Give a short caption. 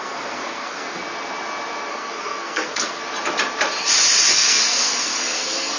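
Stationary Blackpool tram humming steadily.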